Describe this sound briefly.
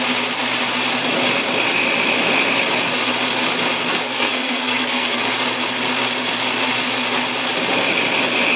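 Lathe motor and spindle running steadily while a rotating cutter in the chuck mills a cut across a metal tube clamped in a milling vise, a machine hum under a cutting hiss.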